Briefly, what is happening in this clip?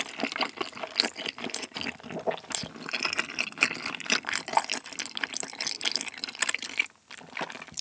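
Close-miked eating sounds.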